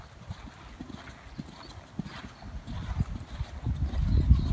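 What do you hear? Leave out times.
Hoofbeats of a grey Arabian mare trotting on arena sand.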